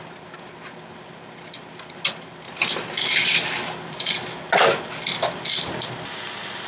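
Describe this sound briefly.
Cardboard box being opened and a foil-wrapped chocolate Easter egg taken out. It gives intermittent rustling and crinkling with scattered light clicks.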